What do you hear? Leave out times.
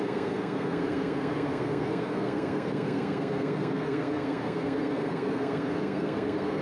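Steady machinery drone of a tanker's engines and ship's machinery, heard from on deck during berthing: an even hum with a broad rush over it.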